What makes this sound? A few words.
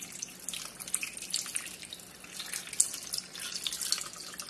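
pouring liquid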